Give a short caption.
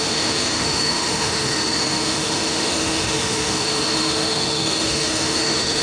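E-sky Belt CP electric radio-controlled helicopter hovering: a steady whine of the electric motor and gears over the whoosh of the spinning rotor blades, holding an even pitch and level throughout.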